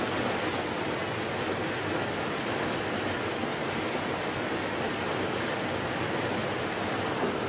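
Steady rushing hiss of watermelon seeds pouring in a dense stream from a belt-type colour sorter's outlet into a hopper.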